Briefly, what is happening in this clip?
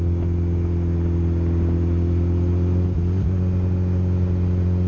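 Kawasaki ZX14 inline-four motorcycle engine running at steady road revs.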